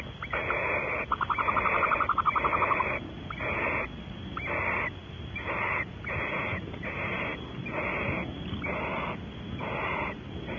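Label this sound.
barn owl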